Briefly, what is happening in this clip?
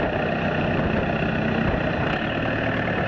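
An engine running steadily, its low hum holding even throughout.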